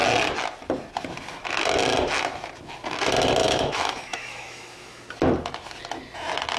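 A wad of toilet paper being forced and twisted down into the plastic filter hole of a Brita pitcher, paper and plastic rubbing and creaking in three hard pushes about a second and a half apart. A single sharp knock follows near the end.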